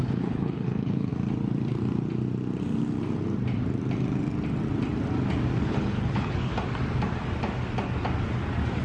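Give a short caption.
KAI CC206 diesel locomotive's engine running with a steady low drone, close by as it passes the tracks.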